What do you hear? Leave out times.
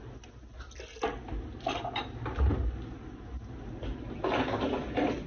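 Kitchenware being handled: scattered clinks and knocks of dishes, utensils and containers.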